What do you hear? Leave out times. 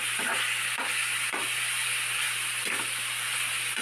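Chunks of fish and chopped peppers sizzling in oil in a frying pan while a metal spoon stirs them, with irregular scrapes and clicks of the spoon against the pan. A steady low hum runs underneath.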